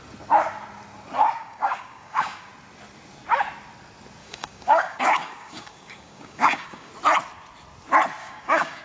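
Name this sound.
dog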